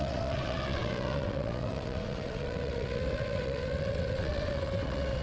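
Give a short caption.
Impulse Reverb FPV quadcopter's four HypeTrain 2207 2450 kV brushless motors and Gemfan 5144 props whining in flight, the pitch rising and falling with the throttle.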